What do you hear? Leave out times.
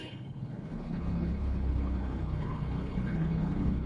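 Road traffic: a few short horn toots.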